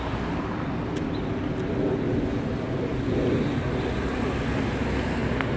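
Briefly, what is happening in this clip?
Road traffic noise: a steady hum of vehicles running and passing.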